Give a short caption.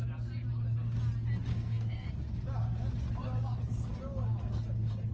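Bus engine and road noise heard from inside the moving bus: a steady low drone, with faint voices of passengers talking now and then.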